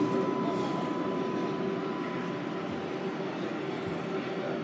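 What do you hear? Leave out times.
New York City Subway R188 car braking to a stop at a station, heard from inside the car.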